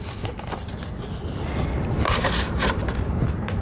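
Floral washi tape pulled off its roll and laid along the edge of a paper page, with faint paper rustles and light ticks and one sharp click a little over two seconds in.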